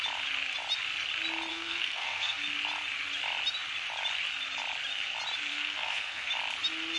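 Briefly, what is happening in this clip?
Rain-night breeding chorus of frogs, narrow-mouthed frogs (oung) among them, many calling at once.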